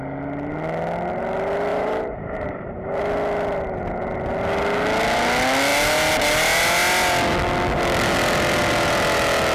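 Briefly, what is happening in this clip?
Chevrolet Camaro's LS3 6.2-litre V8 breathing through Kooks headers, catted mid-pipes and a Borla S-Type cat-back exhaust. It gives several short bursts of throttle.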